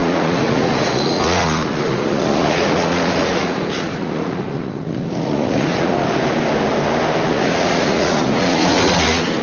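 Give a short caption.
Pit bike engines racing around a dirt track, revving up and down continuously as the riders accelerate and back off over the jumps.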